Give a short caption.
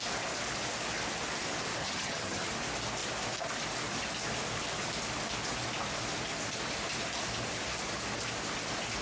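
Steady heavy rain falling on trees, garden foliage and a concrete path, with individual drops ticking now and then.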